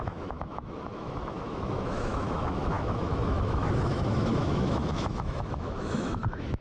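Wind buffeting the microphone over surf washing across shore rocks, swelling in the middle, with a sharp knock near the end.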